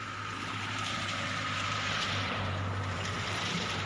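A motor vehicle running nearby: a steady low engine hum under a rushing noise that swells around the middle and eases off again.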